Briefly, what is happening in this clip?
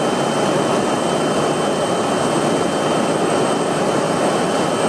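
Kodiak's single PT6A turboprop engine and propeller running steadily during the landing approach, heard from inside the cabin as a dense, even drone with a thin high turbine whine over it.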